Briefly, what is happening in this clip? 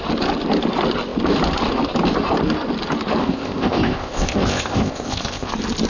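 Hardtail e-mountain bike riding down a dirt forest trail: rolling tyre noise over dirt and roots with the chain and frame rattling at every bump.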